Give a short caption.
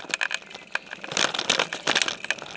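Specialized Stumpjumper mountain bike rolling along a dirt trail, picked up by a camera mounted on its frame: frequent sharp clicks and rattles from the bike.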